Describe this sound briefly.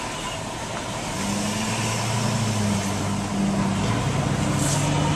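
A car's engine hum and tyre noise heard from inside the cabin while driving.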